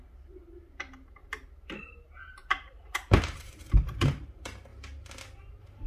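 BSR P157 automatic turntable's auto-start mechanism cycling: a string of clicks and clunks as the tonearm lifts off its rest and swings out over the record, with the heaviest thumps about halfway through. A steady low hum runs underneath.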